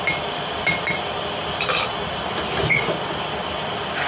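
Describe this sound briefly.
Light clinks and taps of small glass bottles and jars being handled and set down on a table.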